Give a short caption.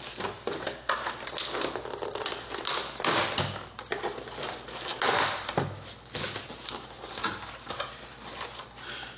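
Cardboard packaging handled by hand: irregular scrapes, taps and rustles as a box slides out of its paper sleeve and its flaps are folded open.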